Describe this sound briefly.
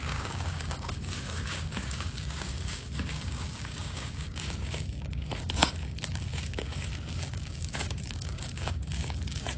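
Bubble wrap crinkling and rustling as it is rolled by hand around a small crystal tower.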